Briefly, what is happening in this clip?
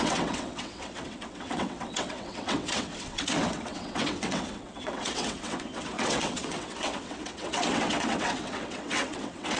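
A clear corrugated plastic roofing panel being handled and fitted onto wooden roof rafters: irregular clattering knocks, clicks and scrapes of the panel against the frame.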